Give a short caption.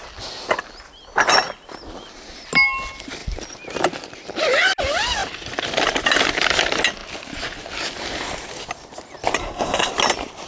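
Camping gear being handled and set up: irregular clinks, knocks and rustling throughout.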